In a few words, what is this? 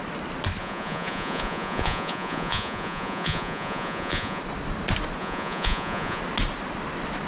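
chopping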